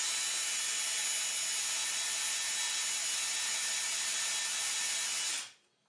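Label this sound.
cordless drill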